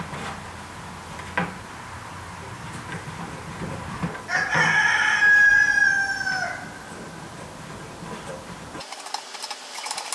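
A rooster crows once, starting about four and a half seconds in: a drawn-out call of about two seconds that drops in pitch at the end. Faint clicks and knocks come from hands working on a plastic bucket.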